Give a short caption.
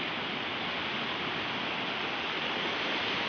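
Sea waves washing in over shallow water at the shore.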